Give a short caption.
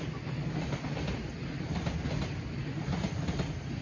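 A freight train of container wagons passing close by.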